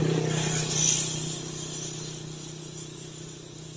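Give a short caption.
A motor vehicle passing by.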